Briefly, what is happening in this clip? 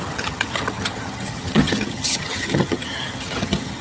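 Scattered crunches and sharp clicks on a faint background hiss: footsteps in snow and the rustle of a phone being handled while walking.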